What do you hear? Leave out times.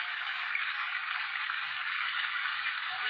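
Steady, dense hiss of an insect chorus droning on without a break.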